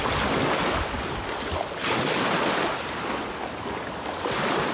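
Sea waves washing in, swelling and ebbing about every two seconds.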